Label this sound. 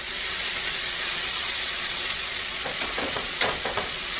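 sizzling food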